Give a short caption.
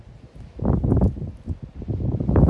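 Wind buffeting the microphone.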